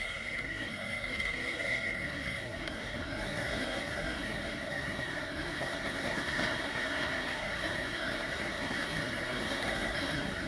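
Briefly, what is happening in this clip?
Longboard wheels rolling fast over asphalt on a downhill run, a steady roar with wind rushing over the microphone.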